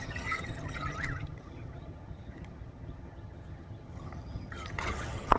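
Date palm sap being poured from one clay pot into another: a soft trickle over a steady low rumble, with a few knocks near the end.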